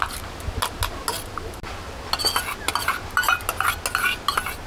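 Stainless steel spoon clinking and scraping against a small steel bowl, beating egg with chopped onion, chilli and coriander: quick, irregular metallic clinks with a short ring.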